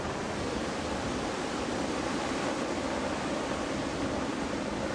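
Breaking ocean surf: a steady, even rushing noise that does not change.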